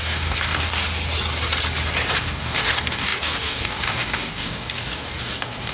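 Construction paper rustling and sliding as a paper strip is slipped behind a sheet on a table, with scattered small clicks and crinkles from the paper and fingers.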